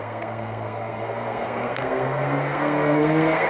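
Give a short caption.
Lada Niva engine pulling the car through shallow floodwater, with water splashing off the wheels.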